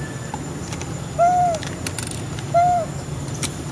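Two short, arched, hoot-like animal calls, each rising and falling in pitch, about a second and a half apart, over quiet forest background with a few faint ticks.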